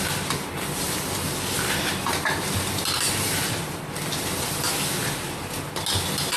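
Hands mixing roasted coarse gram flour and powdered sugar in a steel plate: a steady soft rustling scrape of the crumbly mixture against the steel, with a few light clicks scattered through it.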